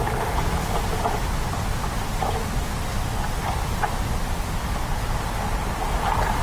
미조항 대왕태나무 2번 방문 Giant bamboo 2nd visit
미조항 대왕태나무 2번 방문_Giant bamboo 2nd visit
대한민국, 26 March 2022